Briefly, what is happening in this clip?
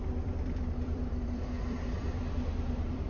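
Scania L94UB bus under way, heard from inside its passenger cabin: a steady engine and drivetrain rumble with a constant hum over it.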